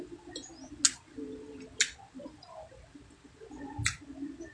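Close-up eating sounds: a person chewing a mouthful of rice and fried dried milkfish, soft and wet, with three short, sharp clicks, the first two about a second apart and the third near the end.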